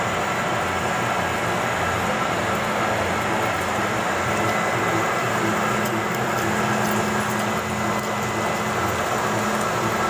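Metal lathe running, cutting a thread along a rotating steel shaft: a steady machine hum.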